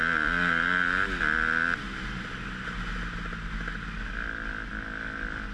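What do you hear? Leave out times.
KTM 250 SX-F four-stroke single-cylinder motocross bike engine under way, heard from the rider's helmet.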